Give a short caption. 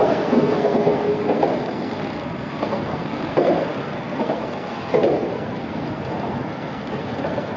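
Wind buffeting the microphone outdoors, a rushing noise that rises and falls in uneven gusts.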